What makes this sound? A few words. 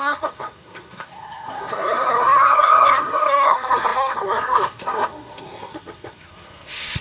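rubbing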